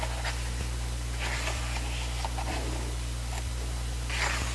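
Glossy pages of a photo book being turned by hand: two soft papery swishes, about one and a half seconds in and again near the end, over a steady low hum.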